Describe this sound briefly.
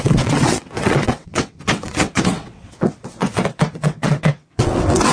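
Quick run of sharp plastic clicks and snaps as the hinged panels of a white plastic modular storage cabinet are folded and snapped into place.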